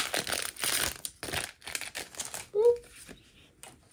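Foil booster-pack wrapper being torn open and crinkled by hand, loudest in the first second and a half, then a few softer rustles. A short hummed voice sound about three seconds in.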